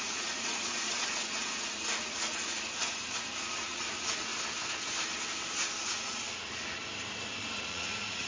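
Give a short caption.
Table saw running with its blade cutting into a teak post that a handheld cordless drill spins above it on a table-saw lathe jig: a steady, dense cutting noise with the drill's motor running.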